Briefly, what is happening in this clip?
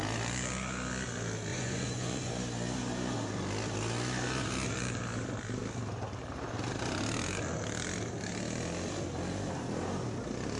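Four-wheeler engine running hard and steady under throttle as the quad spins around on gravel, its pitch shifting in steps, with the spinning tyres throwing gravel and dust.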